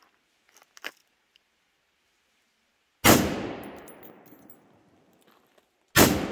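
Two rifle shots from a Kel-Tec SU-16, about three seconds apart, each followed by an echo that fades over about a second and a half.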